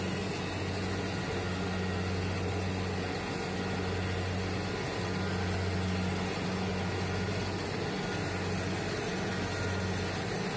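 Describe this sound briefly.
Rice combine harvester running steadily while it cuts ripe rice: a continuous engine drone with a low hum that pulses slightly, over the rushing noise of the cutting and threshing machinery.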